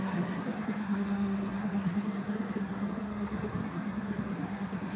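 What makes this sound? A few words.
diesel locomotive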